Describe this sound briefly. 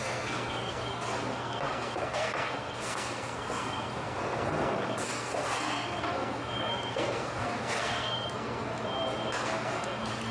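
Restaurant ambience.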